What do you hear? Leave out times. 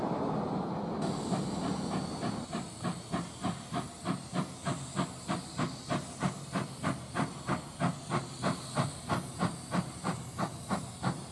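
1913 Hunslet-built steam locomotive 2705 working toward the listener.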